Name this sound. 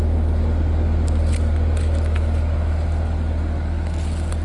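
engine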